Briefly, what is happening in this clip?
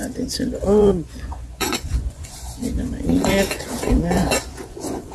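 Scattered clicks and light clinks of camp cutlery and dishes being handled on a wooden table, with a plastic spoon stirring a drink in a paper cup.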